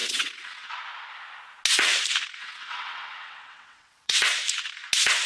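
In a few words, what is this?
rifle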